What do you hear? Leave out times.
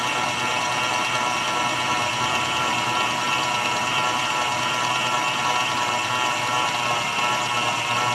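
Stand mixer motor running steadily with a wire whisk beating egg whites into meringue at the soft-peak stage, being whipped on toward stiff peaks. A steady, unchanging motor hum.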